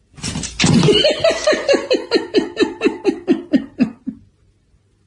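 A person laughing: a rapid run of 'ha's, about four a second, each dropping in pitch, trailing off after about four seconds.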